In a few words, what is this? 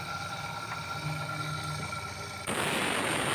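grinding wheel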